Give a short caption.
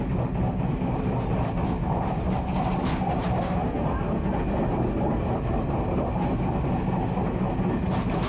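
Sri Lanka Railways Class S11 diesel multiple unit running, heard at the gangway between two coaches: a steady rumble of wheels on rails with the clickety-clack of rail joints.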